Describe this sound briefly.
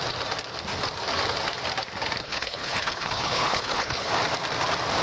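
O scale model freight train running on two-rail track: a steady, dense clatter of metal wheels rolling on the rails.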